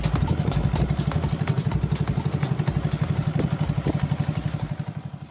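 Small outrigger boat's engine running with a fast, even chugging, dying away near the end as the boat slows.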